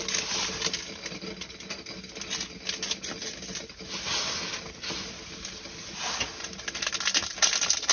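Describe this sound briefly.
A small plastic food packet being torn open and crinkled in the hands.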